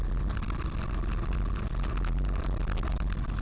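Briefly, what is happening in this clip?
Honda XRV750 Africa Twin's V-twin engine running steadily at riding speed, with heavy wind rumble on the microphone, loud throughout.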